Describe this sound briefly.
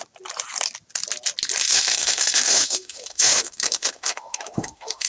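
Foil wrappers of trading-card packs being crinkled and torn open by hand, in repeated bursts of rustling.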